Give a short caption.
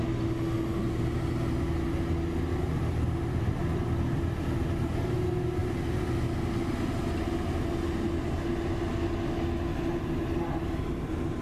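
Hamm 3410 padfoot single-drum roller's diesel engine running steadily as the roller drives slowly, with a steady whine over the low engine rumble.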